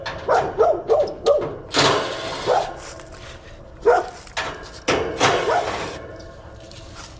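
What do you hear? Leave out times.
A dog barking repeatedly in short, irregular bursts.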